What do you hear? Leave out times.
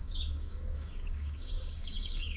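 Small birds chirping in short repeated phrases, with bees buzzing faintly around flowering plants and a steady low rumble underneath.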